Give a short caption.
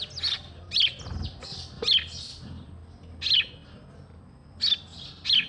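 House sparrow chirping.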